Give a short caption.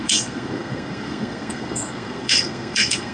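Metal wrench clinking and clicking against the bolts and nuts of a sewing machine stand as they are tightened: about six short, sharp clicks spread out.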